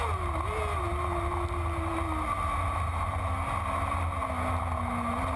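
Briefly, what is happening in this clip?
Onboard a dirt-track race car.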